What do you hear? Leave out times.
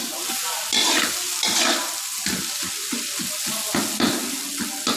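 Onions and powdered spices sizzling in hot oil in a metal kadai, stirred and scraped around the pan with a metal spatula in quick, irregular strokes: the masala is being fried.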